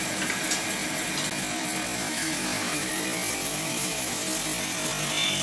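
Metal-spinning lathe running with a steady hum while a silver disc turns on it and is pressed over the former with a hand spinning tool.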